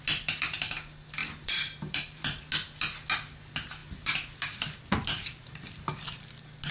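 Hands mixing cooked rice pilaf with sour cream and Parmesan in a bowl: a run of short, irregular strokes of wet, grainy stirring, roughly two a second.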